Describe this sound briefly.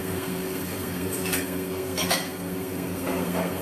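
A steady low mechanical hum made of several tones, with a few short metallic clinks of steel kitchenware.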